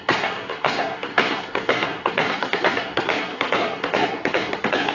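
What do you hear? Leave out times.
Flamenco shoes striking a hard floor in zapateado footwork: a couple of single stamps.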